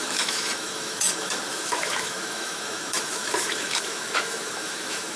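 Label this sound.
ladle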